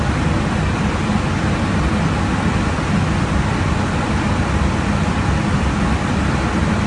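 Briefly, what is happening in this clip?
Steady rush of airflow and engine noise heard inside an aircraft cockpit in cruise flight.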